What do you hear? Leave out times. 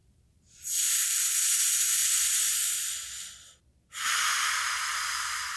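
Two long, steady hissed breaths like a drawn-out 'shhh'.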